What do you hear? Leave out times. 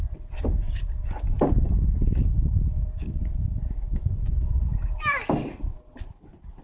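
Wind rumbling on the microphone, with children's high voices calling out now and then and a few hollow knocks on the wooden trailer bed.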